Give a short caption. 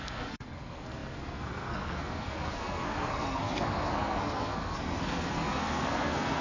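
Homemade cargo-bike camper riding over wet brick paving, its welded frame and load rattling and clattering over the bricks, with tyre noise.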